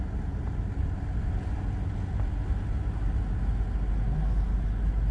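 A car driving along, heard from inside the cabin: a steady low rumble of road and engine noise.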